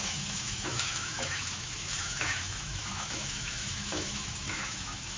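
Corn, green capsicum and shredded cabbage sizzling steadily in hot oil in a nonstick frying pan, stirred with a wooden spatula that scrapes across the pan now and then.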